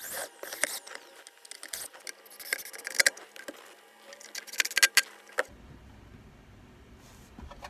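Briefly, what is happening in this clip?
Handling noise from work on a carpeted speaker enclosure: clicks, rattles and crinkling plastic.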